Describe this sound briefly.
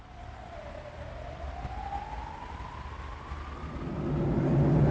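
Jet airliner engines spooling up, as on a takeoff roll.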